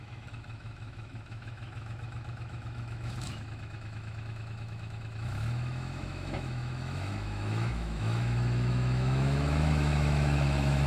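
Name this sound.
engine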